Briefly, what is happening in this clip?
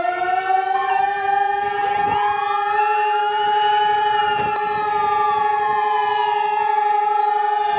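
Fire-engine sirens sounding together.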